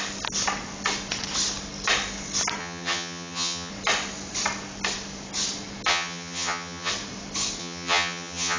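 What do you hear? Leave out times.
Pololu micro hexapod robot walking.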